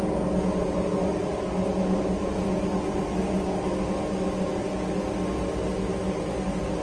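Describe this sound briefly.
A steady machine hum, with several held tones over a constant hiss.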